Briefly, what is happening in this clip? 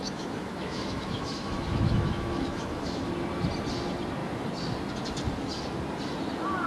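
Barn swallow fledglings waiting to be fed, giving short, high, thin chirps scattered throughout.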